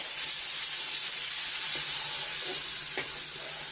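Vinegar poured into a hot pan of fried rambutan pickle masala sizzles loudly and slowly dies down. A few clicks of a steel spoon against the metal pan can be heard.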